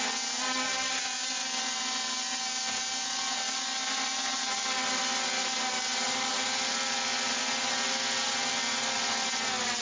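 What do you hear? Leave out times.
DJI Phantom 3 Advanced quadcopter hovering just overhead, its four propellers buzzing loudly and steadily, the pitch wavering now and then as the motors correct.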